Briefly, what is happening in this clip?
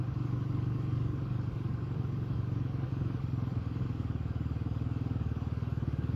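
Motorcycle engine running steadily while riding, a constant low drone.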